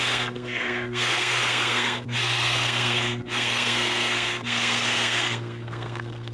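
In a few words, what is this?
rubbing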